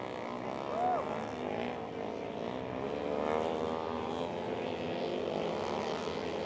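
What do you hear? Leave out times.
A pack of single-cylinder flat-track race motorcycles running laps, their engines overlapping in a continuous loud drone that keeps rising and falling as the riders rev on and off the throttle through the turns.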